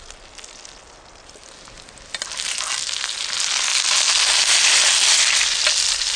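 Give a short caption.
Chunks of meat frying in a pan over a small wood-burning stove.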